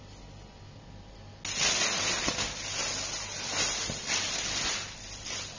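Clear plastic packaging around a folded suit crinkling and rustling as it is handled and moved. The sound starts abruptly about one and a half seconds in, lasts about four seconds, and then dies away.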